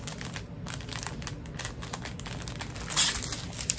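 Plastic packaging crinkling and rustling as it is handled, in many quick crackles, with a louder rustle about three seconds in.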